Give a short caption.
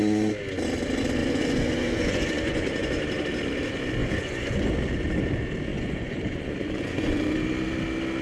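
Small orange supermoto-style motorcycle being ridden, heard from the rider's seat.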